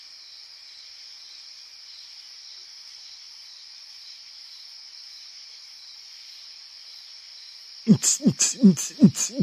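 Steady high-pitched chorus of night insects such as crickets. About eight seconds in, a much louder, quick run of short voice-like calls with falling pitch, about four or five a second, cuts in over it.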